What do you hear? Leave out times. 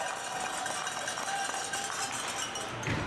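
Spectators' voices in an ice hockey arena, several people calling out and talking over one another, with occasional clacks of sticks and puck on the ice.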